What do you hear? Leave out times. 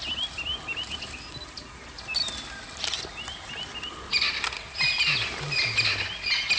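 Wild birds calling in the bush.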